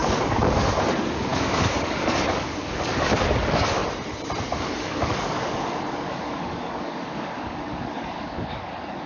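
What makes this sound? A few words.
freight train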